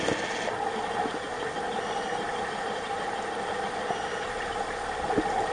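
Underwater sound of a swimming pool heard through a camera's waterproof case: a steady muffled hum and hiss of moving water, with a few faint ticks of bubbles.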